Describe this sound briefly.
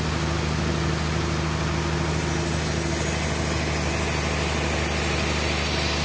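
Large band sawmill running with a steady hum as its blade rips a trembesi (rain tree) log lengthwise into a slab.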